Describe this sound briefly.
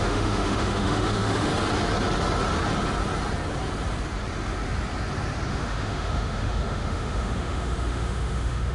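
Heavy tractor-trailer trucks running under load up a steep mountain grade: a steady engine drone with road noise.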